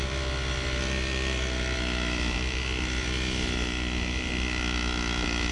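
Classic Vespa scooter's two-stroke single-cylinder engine running steadily while riding, heard close from the saddle.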